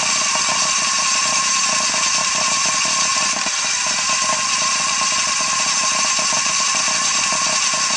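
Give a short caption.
Small electric motor and plastic gears of a motorised Lego car, heard from on board, whining steadily as it drives.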